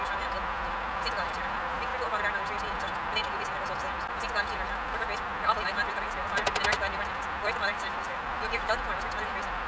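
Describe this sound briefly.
Steady road and tyre noise from a car driving through a tunnel.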